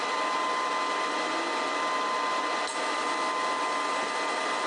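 Steady machine rushing noise with a thin steady whine on top, from a DIY metal powder-bed laser 3D printer running, with one brief click about three seconds in.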